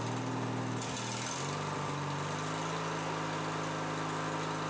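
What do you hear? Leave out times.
Craftsman 19.5 hp riding mower's Briggs & Stratton engine running after its fuel system has been refilled. Its speed shifts.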